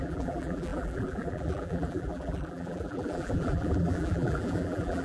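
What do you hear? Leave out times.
Wind buffeting the microphone: a steady, gusting low rush.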